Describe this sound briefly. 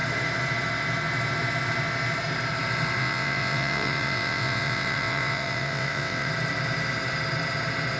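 CNC wheel lathe running, spinning an alloy wheel for diamond cutting, with a steady mechanical whine of several held tones over a constant hum.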